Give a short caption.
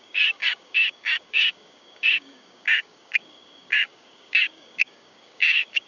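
Dendropsophus norandinus tree frogs calling.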